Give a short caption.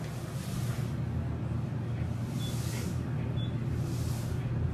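Urban traction elevator.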